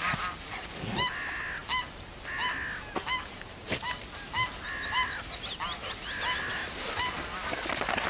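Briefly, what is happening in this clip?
Goose honking over and over in short calls, some coming in quick pairs.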